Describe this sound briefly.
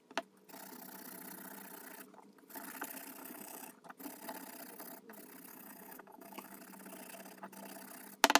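Sandpaper rubbed by hand along a wooden hammer handle: quiet rasping strokes broken by short gaps.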